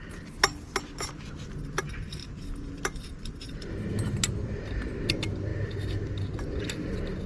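Small metal nuts clinking and jingling as they are handled and threaded loosely by hand onto the exhaust header studs of a motorcycle engine: a scatter of sharp, irregular clicks.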